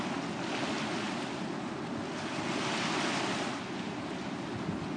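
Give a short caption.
Small waves breaking and washing up a sandy beach.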